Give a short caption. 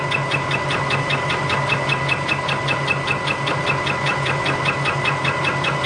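Bridgeport vertical milling machine fly cutting a flat face with a carbide-insert fly cutter: a steady whir of the spindle with a rapid, even rhythm of ticks as the insert strikes the metal.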